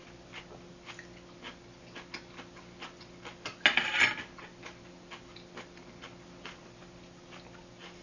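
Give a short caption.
Knife and fork cutting a crisp-coated fried chicken breast on a plate.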